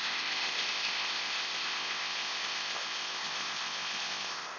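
Steady engine idling, a constant low hum under an even hiss, that cuts off suddenly about four and a half seconds in.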